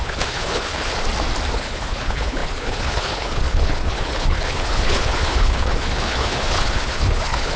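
Wind gusting across the microphone, with a rumbling low buffet, over a steady wash of lake water.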